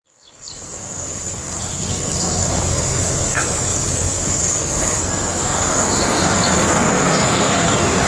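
Cicadas buzzing in a steady, high, unbroken drone over low outdoor ambience, fading in from silence about half a second in.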